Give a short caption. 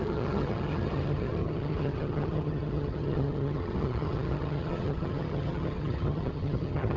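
Motor scooter engine running steadily while riding at cruising speed.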